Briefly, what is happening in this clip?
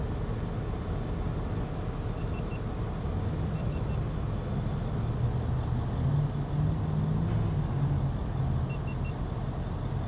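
A vehicle engine idling steadily close by as the vehicle creeps forward in a drive-thru line.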